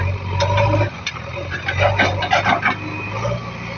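JCB 3DX backhoe loader's diesel engine working, a low drone that swells and eases as the machine works its loader bucket, with scattered clicks and clatter over it.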